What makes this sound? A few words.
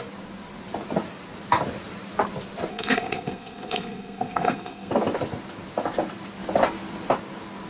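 darts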